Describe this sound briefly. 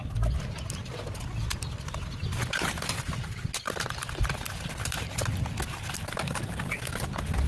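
Irregular clicks and knocks from a rigid orange plastic cover on a BYD Atto 3 blade battery pack being prised loose and shifted by gloved hands.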